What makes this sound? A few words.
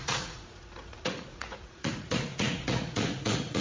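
crab claw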